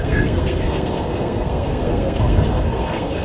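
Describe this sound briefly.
Waterhole night chorus: frogs calling in short repeated notes over a steady, fast-pulsing high insect trill.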